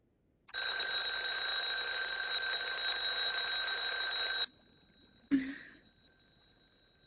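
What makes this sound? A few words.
alarm clock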